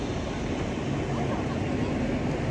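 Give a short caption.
Busy city-square street ambience: a steady wash of pedestrians' chatter mixed with passing traffic.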